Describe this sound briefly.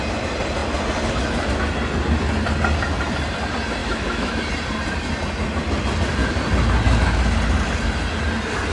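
Freight train cars rolling past at speed: a steady rumble of steel wheels on the rails that swells louder a couple of times.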